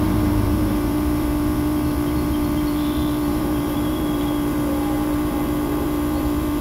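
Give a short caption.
Steady electrical hum of the signal equipment in a railroad grade crossing case, with one strong steady tone and a faint low rumble.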